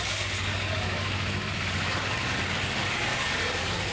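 An engine or motor running steadily with a low hum, under a continuous hiss.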